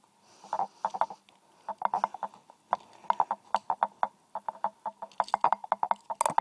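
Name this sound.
lock pick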